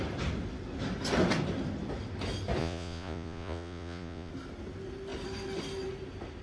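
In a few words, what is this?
freight train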